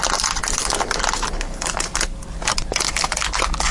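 Foil wrapper of a baseball card pack crinkling and crackling as it is pulled open by hand, with a short lull about two seconds in.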